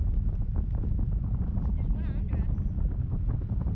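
Wind buffeting the microphone of a camera flying under a parasail: a loud, steady low rumble.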